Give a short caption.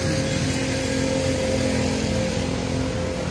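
An engine running steadily at a constant speed: an even low hum with a held tone.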